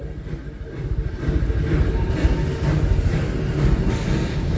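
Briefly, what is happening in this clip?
Steam locomotive working.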